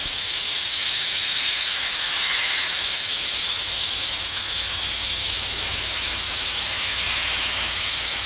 Hansaviertel, Berlin, Deutschland - sandblasting fronts
Berlin, Germany, 14 April 2016